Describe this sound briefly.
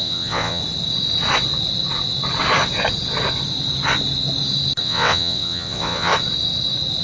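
Steady high-pitched insect chorus with no breaks.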